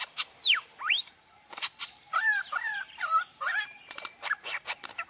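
Superb lyrebird singing at close range: a few sharp clicks, then two sweeping whistles, one falling and one rising, followed by repeated two-pitch warbled phrases about halfway through and a fast run of clicks and short notes near the end.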